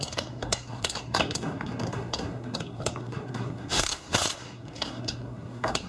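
Cordless drill with a socket on a long extension working a nut on a caster bracket: scattered metallic clicks and rattles, with one louder, longer burst of noise about three and a half seconds in.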